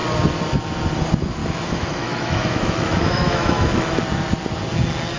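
DJI F550 Flame Wheel hexacopter hovering, its six motors and propellers buzzing steadily, the pitch wavering a little as it holds position.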